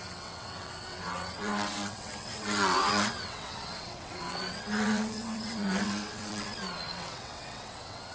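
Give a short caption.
Electric motor and propeller of a YAK 55M 3D EPP foam RC aerobatic plane buzzing in flight, its pitch and loudness rising and falling with throttle changes, with a thin high whine over the buzz.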